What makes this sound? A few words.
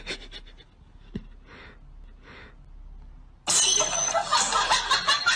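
cat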